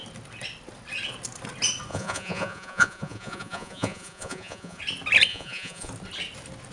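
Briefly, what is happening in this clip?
Pet cockatiels and a budgie making short, scattered chirps and squeaks.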